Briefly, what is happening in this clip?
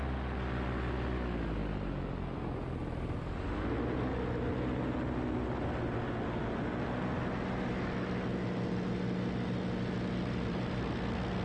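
Paramotor engine and propeller running in flight, with wind rushing past the microphone.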